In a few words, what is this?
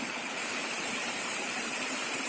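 stream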